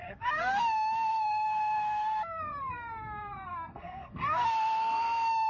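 A woman screaming and wailing in long high cries: two held cries of about two seconds each at a steady pitch, each sliding downward as it breaks off, with lower falling wails between them.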